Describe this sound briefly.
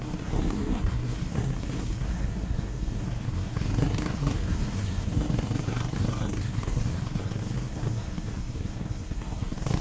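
Dirt bike engine heard from the rider's helmet, repeatedly revving up and easing off, with knocks and clatter from the rough trail.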